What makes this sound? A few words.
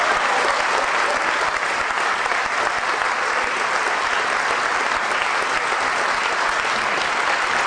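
applause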